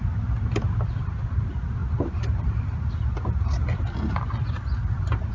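Hands working at a stuck headlight bulb behind the headlight housing: scattered light clicks and taps over a steady low rumble.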